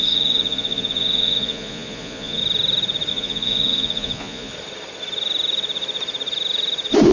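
A high, rapidly pulsed animal trill in repeated bouts of about a second and a half with short pauses between them, a night-time frog or insect call. Near the end a single loud bump cuts in.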